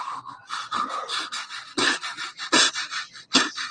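Breathy, wheezing laughter: a string of short panting exhalations, about three a second.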